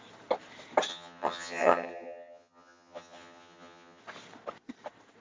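Quick light thumps, about two or three a second, of a person skipping in place without a rope, feet landing on a wooden floor.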